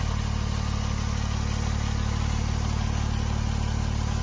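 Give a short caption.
2008 Porsche 911 Turbo's twin-turbocharged 3.6-litre flat-six running at a steady idle shortly after a cold start.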